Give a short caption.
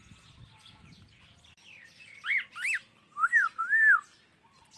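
Peach-faced lovebird giving short, shrill chirps that rise and fall in pitch.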